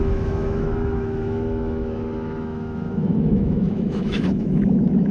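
Boat outboard motor running steadily under way, fading slightly over about three seconds. It then gives way to rougher low rumbling noise with a few short clicks near the end.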